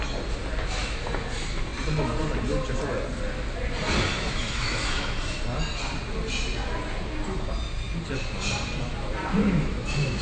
The Seagull On The Bund, Shanghai - In the hotel lobby
In the hotel lobby, Binaural recording, Zoom H6+ Soundman OKM II
Shanghai, China, 4 December 2013, 09:57